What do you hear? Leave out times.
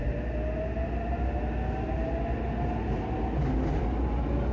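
A Yokohama Municipal Subway 3000S-series train pulling away and accelerating, heard from inside the car.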